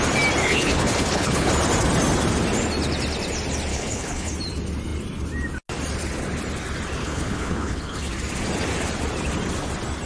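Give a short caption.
Outdoor nature ambience.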